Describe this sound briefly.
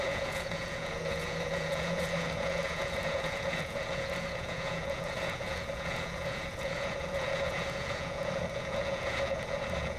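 Snowmobile engine running steadily at trail speed, heard from on board the sled. It is a continuous drone that swells and eases a little as the throttle changes.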